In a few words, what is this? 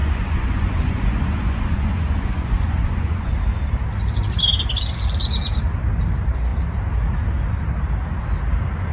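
bird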